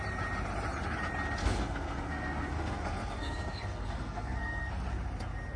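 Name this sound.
reversing alarm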